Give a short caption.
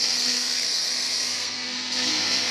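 Exhaust-pipe rolling and forming machine running with a steady motor hum and whine.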